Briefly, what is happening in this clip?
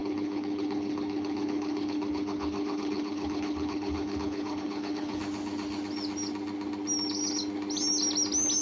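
Domestic chicks peeping in short, high, arching calls.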